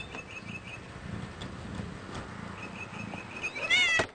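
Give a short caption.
A mother cat purring, a low even pulsing, close by among her newborn kittens.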